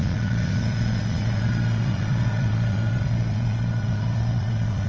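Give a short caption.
Compact tractor-loader-backhoe's engine running at a steady, even pitch.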